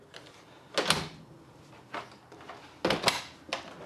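Dual-fuel RV refrigerator doors being handled, shut and opened: two solid knocks about one second and two and a half seconds in, with lighter clicks between.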